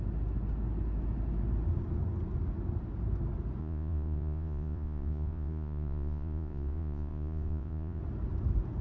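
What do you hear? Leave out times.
A car being driven.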